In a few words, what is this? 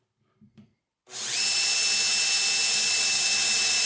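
drill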